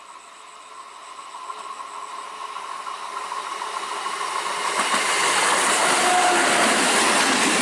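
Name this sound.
train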